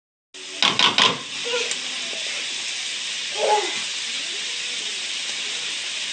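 Food sizzling as it fries in hot oil in a skillet, a steady hiss. About half a second in there are three sharp clatters in quick succession, louder than the sizzle.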